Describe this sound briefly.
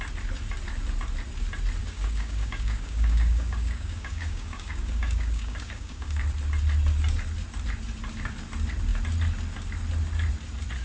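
Treadle spinning wheel running as fibre is spun: a continuous patter of light clicks and ticks from the wheel's moving parts over a low, uneven rumble.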